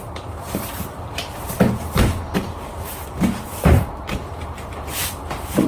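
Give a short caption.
Cardboard shipping box being closed by hand.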